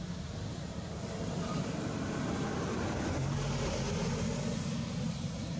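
A vehicle passing by: a steady low rumble, with its noise swelling to a peak about three and a half seconds in and then fading.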